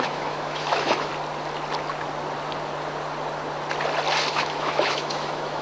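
River water running and lapping against a pebble bank, with a few short, louder splashes near the start, a little after half a second in, and again around three and a half to four and a half seconds in. A steady low hum runs underneath.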